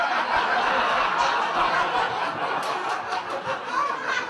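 Comedy-club audience laughing at a joke.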